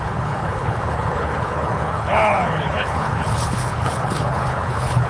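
Open-air field ambience with a steady low rumble, like wind on the microphone. A short voiced shout comes about two and a half seconds in.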